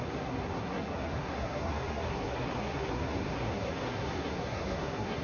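Shallow river water rushing steadily over a flat rock bed, an even, unbroken rush.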